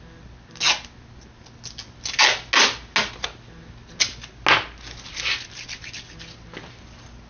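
Duct tape being pulled off the roll and torn: a string of short, sharp rips, the loudest several close together between about two and four and a half seconds in.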